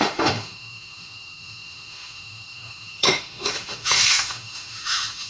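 Kitchenware clattering: a couple of light clinks at the start, then a sharp knock about three seconds in followed by brief rattling and scraping.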